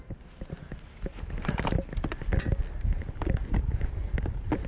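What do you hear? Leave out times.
Mountain bike ridden over a dirt trail: a continuous low rumble with irregular clicks, knocks and rattles from the tyres and bike over rough ground.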